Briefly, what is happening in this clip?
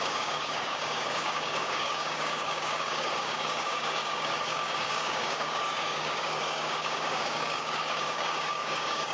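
Borewell drilling rig running steadily: a constant engine and machinery drone with a steady high whine over it.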